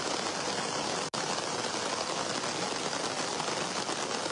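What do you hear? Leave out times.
Rain falling on a flooded street with floodwater running across it: a steady, even hiss, recorded on a phone.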